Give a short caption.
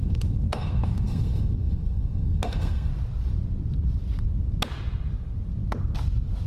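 Wind rumbling on the microphone.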